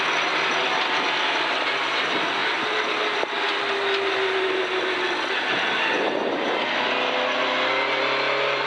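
Rally car heard from inside the cabin, driving on a gravel forest road: the engine runs under steady load over a constant rush of tyre and gravel noise, its note sagging and then rising again. There is a single sharp knock about three seconds in, and the sound fades out near the end.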